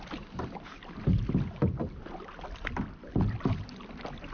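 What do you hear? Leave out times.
Kayak paddle strokes.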